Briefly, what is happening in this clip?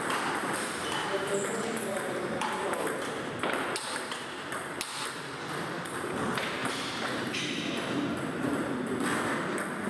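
Table tennis balls clicking off bats and tables in rallies, with indistinct voices in a large hall.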